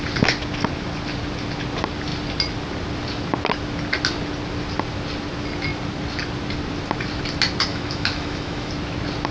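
Cat eating from a bowl: scattered sharp clicks and crunches, about one or two a second and irregular, the loudest a double click about three and a half seconds in, over a faint steady hum.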